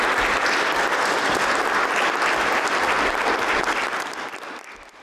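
Audience applauding, which fades out near the end.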